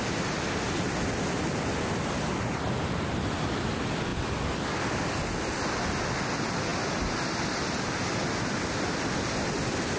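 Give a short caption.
Heavy storm surf breaking and splashing against a concrete breakwall, with wind. A steady, unbroken rush of water.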